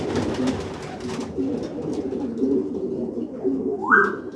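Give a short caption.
Homing pigeons in a loft cooing continuously, several voices overlapping.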